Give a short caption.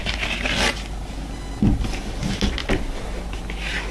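A cardboard LP record jacket being handled and turned over. It brushes and rustles against the hand and table.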